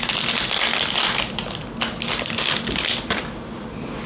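Small clear plastic parts bag crinkling and rustling as it is handled and opened, an irregular crackle that dies down about three and a half seconds in.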